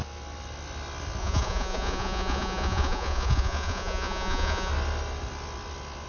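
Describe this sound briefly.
Carrier Comfort 3.5-ton heat pump outdoor unit running.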